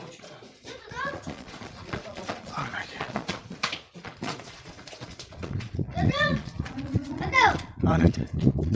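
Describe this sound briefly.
Hoof steps of a bull on a concrete floor as it is led along.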